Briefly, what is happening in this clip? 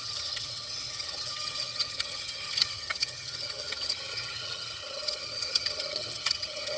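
Underwater sea ambience: a constant crackle of tiny clicks over a steady hiss, with a low hum pulsing on and off.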